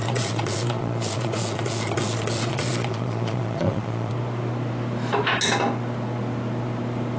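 A hand trigger spray bottle squirted rapidly, a dozen or so quick hissing sprays over the first three seconds. A sharp knock comes about four seconds in and a short cluster of knocks around five and a half seconds, over a steady low hum.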